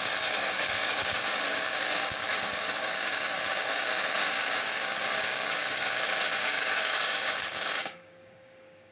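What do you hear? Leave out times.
Electric arc welding at high current on thick steel.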